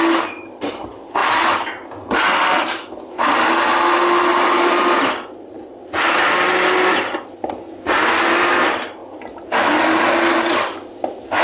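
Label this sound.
immersion blender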